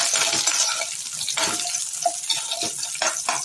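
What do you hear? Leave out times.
Cumin seeds, garlic and shallots frying in oil in a stainless steel pan: a crackling sizzle with spoon clinks and scrapes against the pan.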